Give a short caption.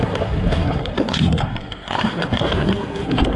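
Wind buffeting the microphone, with crinkling, rustling and sharp clicks from handling a plastic tackle tray and a resealable soft-plastic lure packet.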